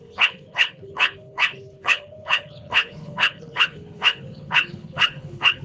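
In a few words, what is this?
meerkat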